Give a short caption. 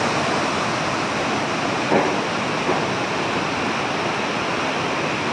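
Muddy floodwater rushing in a fast torrent down a stream channel, a steady wash of water noise.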